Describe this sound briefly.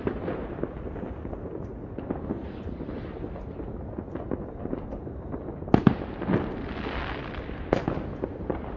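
Many fireworks going off at once.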